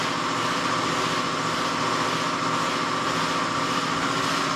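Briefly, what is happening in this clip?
A machine runs steadily with a hum and hiss.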